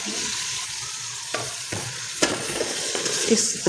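Keema and cauliflower sizzling in hot oil and spices in an aluminium pressure cooker, a steady frying hiss, with a few sharp knocks of a spoon against the pot about halfway through as the mix is stirred.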